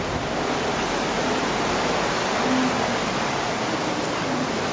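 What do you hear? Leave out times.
Steady rushing room noise of an underground pedestrian passage, even throughout with no distinct sounds standing out.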